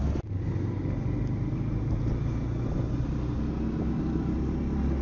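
A motor vehicle's engine and road noise while driving: a steady low rumble, with a brief sharp dip about half a second in.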